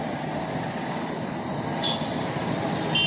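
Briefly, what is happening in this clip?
Road traffic passing: a steady rumble of engines and tyres.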